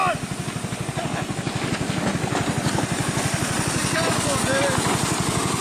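Small 100cc go-kart engine running with a rapid, even beat of about ten pulses a second that slowly grows louder. A brief laugh is heard at the start and a short voice sound about four seconds in.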